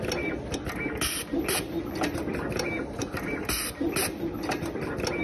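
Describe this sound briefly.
Automatic wire crimping and tinning machine running through its cycle.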